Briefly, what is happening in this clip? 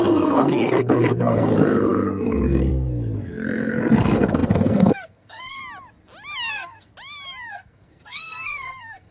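Animal calls.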